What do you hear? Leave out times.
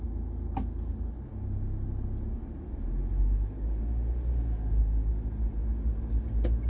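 A car driving along.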